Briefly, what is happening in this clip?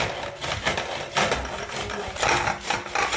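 Fresh corn cob grated on a stainless-steel box grater over a steel plate.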